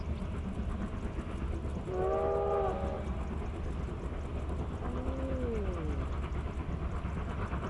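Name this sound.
steam whistle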